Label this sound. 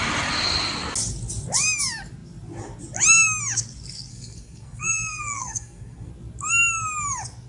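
cat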